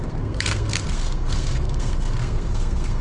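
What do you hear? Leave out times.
Packaging being torn open and handled.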